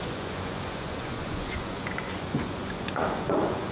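Steady rushing ventilation noise of an indoor shooting range, with a few faint clicks about two seconds in.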